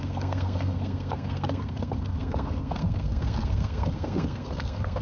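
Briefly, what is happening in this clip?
Boat motor idling in a steady low hum while a crab trotline runs up over the side roller, with scattered clicks and water splashes.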